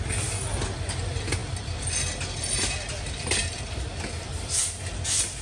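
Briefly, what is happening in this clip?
Bangladesh Railway intercity passenger coaches rolling past close by: a steady low rumble with frequent sharp clicks from the wheels on the rails.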